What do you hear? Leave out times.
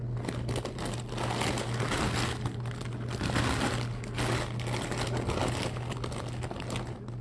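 Clear plastic bag around a jersey crinkling and rustling irregularly as it is handled and turned over.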